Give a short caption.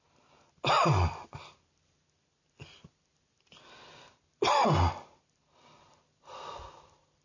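A person coughing in repeated fits.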